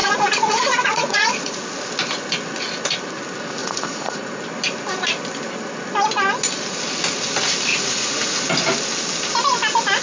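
Sliced onion frying and sizzling in a hot non-stick pan while a spatula stirs it, scraping and tapping against the pan. The sizzle grows louder in the second half.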